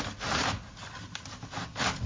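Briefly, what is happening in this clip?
Ford 555 backhoe's cast-iron diesel cylinder head scraping and knocking against wooden blocks as it is shifted and turned by hand.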